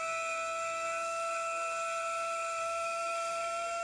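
Skoda 1.9 diesel engine held at about 2000 rpm while turbo cleaner is fed into its air intake. The main sound is a loud, steady whine over a hiss.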